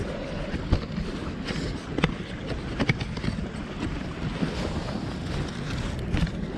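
Wind buffeting the microphone with a low rumble, under a few sharp clicks and light clatter as a small camping-stove windscreen is handled and set up on the ground.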